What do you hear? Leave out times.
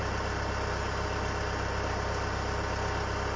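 Tractor engine running steadily near idle while its front-loader forks slowly lift a heavy load.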